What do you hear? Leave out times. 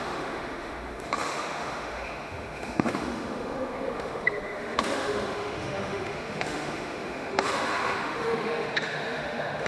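Badminton rackets striking a shuttlecock in a doubles rally.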